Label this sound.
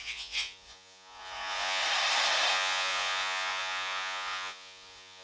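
frying pan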